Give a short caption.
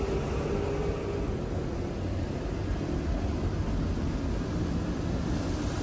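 City street traffic: motor scooters and cars passing on the road, a steady rumble of engines and tyres.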